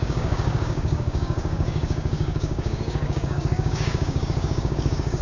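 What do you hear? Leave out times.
Suzuki Raider Fi 150's single-cylinder four-stroke engine running steadily at low revs while the motorcycle rolls slowly, its exhaust pulses coming in a fast, even rhythm.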